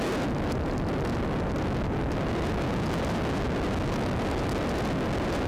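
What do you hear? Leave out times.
Loud, steady rush of wind and road noise on the microphone of a Daymak Kingston 72-volt electric scooter being ridden, with gusty surges now and then.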